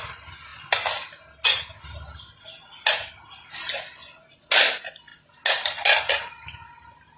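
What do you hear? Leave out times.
A metal spoon clinking against a ceramic bowl as chicken pieces are stirred through a thick yogurt-and-spice marinade. The clinks are sharp and irregular.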